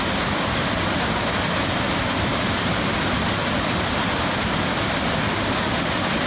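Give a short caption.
Waterfall cascading over rocks into a pool: a steady, unbroken rush of falling water.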